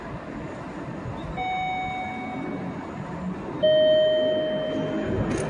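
Two-note ding-dong chime on a railway platform, a higher note and then a louder, lower one about two seconds later, each ringing out over the steady station background noise. A small tap comes near the end.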